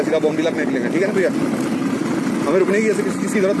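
Royal Enfield Thunderbird 350's single-cylinder engine running steadily while the motorcycle is ridden, heard under a voice speaking over it.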